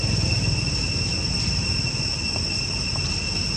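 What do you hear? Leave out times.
Steady, high-pitched insect drone running without a break, over a low rumble.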